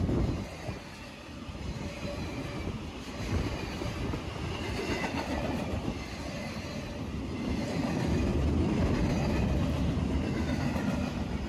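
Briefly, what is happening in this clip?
CSX freight train cars rolling past, their wheels clicking and clacking over the rail joints in a steady rhythm.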